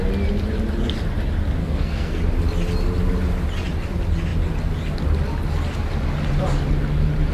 The Stade, Folkestone, Regno Unito - GG FolkestoneFishMarket-190524-h15